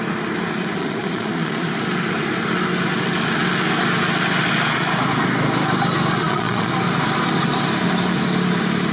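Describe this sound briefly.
Motor-vehicle traffic going by: a steady hum with vehicles passing.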